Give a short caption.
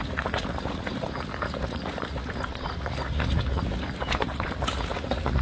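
A large aluminium pot of vegetable khichuri boiling hard, a dense run of bubbling pops over a low rumble.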